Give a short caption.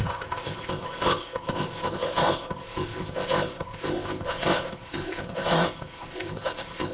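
Steel chisel scraping wood.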